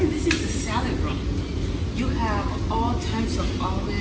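A woman talking over a steady low rumble.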